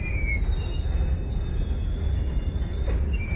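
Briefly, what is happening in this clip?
Ballast hopper wagons rolling past on the rails.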